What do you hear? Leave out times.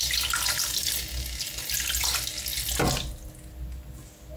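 Water poured from a glass into a pot of crab pieces in masala, splashing and trickling in stretches.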